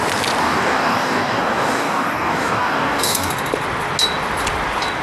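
Steady hum of distant traffic, with a couple of sharp metallic clinks a little under four seconds in.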